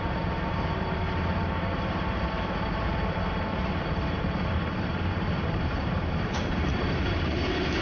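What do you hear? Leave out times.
Steady low mechanical drone of a spacecraft cabin's machinery and air systems.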